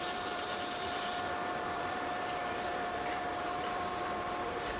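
Stopped electric commuter train standing at the platform, its on-board equipment giving a steady hum with a constant whine over a hiss.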